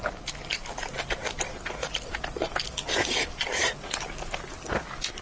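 Close-miked eating sounds of a person chewing spoonfuls of food, with many sharp wet mouth clicks and a denser stretch of chewing about two and a half seconds in.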